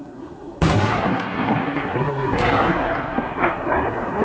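Barrel bomb exploding: a sudden blast about a second in, then a long rumble that goes on.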